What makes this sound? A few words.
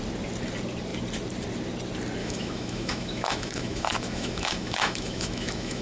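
Rubik's Cube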